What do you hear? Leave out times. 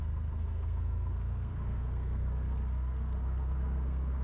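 Cessna 152's Lycoming O-235 four-cylinder engine and propeller running at low taxi power, heard from inside the cabin.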